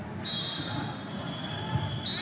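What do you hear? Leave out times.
Echoing wrestling tournament hall: voices of coaches and spectators calling out over one another, with thuds on the mat.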